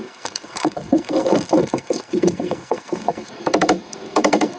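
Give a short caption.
Hammering and knocking on wooden framing: rapid runs of thuds, as boards and rafters are nailed by hand with a hammer.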